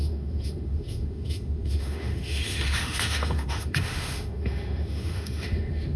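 A paintbrush dragging acrylic paint across the painting in repeated short strokes: faint, irregular scratchy brushing, busiest about halfway through.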